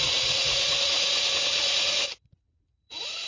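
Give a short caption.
Cordless drill driving a tiny 3/64-inch bit into a transmission pump body. It runs in spurts.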